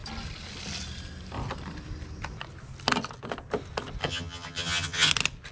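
Clicks and rattles of a fuel nozzle and filler cap being handled while refuelling a jet ski, with a quick run of clicks about four and a half seconds in, over a low steady rumble.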